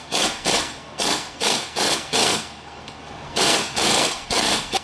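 Cordless impact wrench hammering on the forcing screw of a harmonic balancer puller, pulling the balancer off a 5.7 HEMI crankshaft. It runs in about a dozen short trigger bursts, roughly three a second, with a pause a little past halfway.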